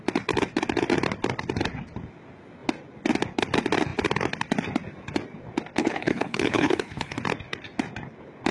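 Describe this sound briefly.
Fireworks display: a dense, continuous barrage of bangs and crackling pops from many shells bursting at once.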